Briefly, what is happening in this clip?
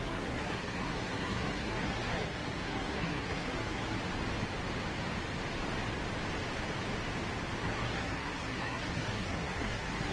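Nevada Fall and the Merced River's whitewater giving a steady, loud roar of rushing water.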